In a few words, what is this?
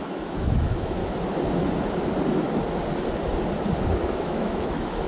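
wind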